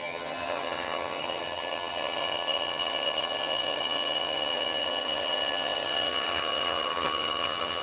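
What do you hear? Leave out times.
Small electric air pump switching on and spinning up to a steady whine, inflating the floor chamber of an inflatable boat.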